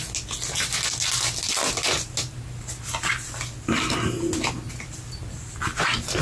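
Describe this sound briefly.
Pokémon TCG booster pack wrapper being torn open and crinkled by hand.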